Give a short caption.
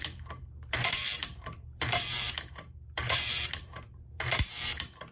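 Vintage toy train operating accessory.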